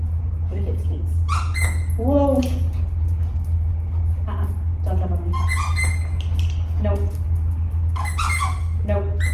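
Three short vocal sounds with bending pitch, about three seconds apart, over a steady low hum.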